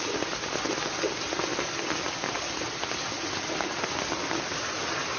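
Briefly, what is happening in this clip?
Water pouring from a pipe onto the gravel top of a rainwater filter barrel.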